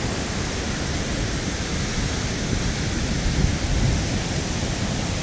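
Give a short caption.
Large waterfall in heavy winter flow: a steady, loud rush of falling water.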